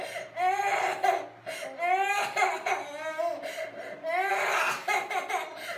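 Three-year-old girl crying in a tantrum, in repeated high-pitched wails and sobs about once a second.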